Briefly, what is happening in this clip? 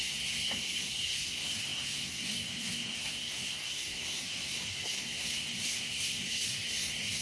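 A steady high hiss with a faint low hum beneath it, even in level throughout, with a couple of faint ticks.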